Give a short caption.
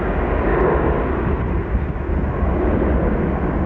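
Boeing 737-800's twin CFM56 jet engines at takeoff power as the airliner accelerates down the runway: a steady rushing jet noise over a deep rumble.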